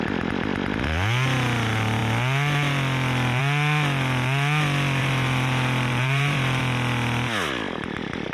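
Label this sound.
chainsaw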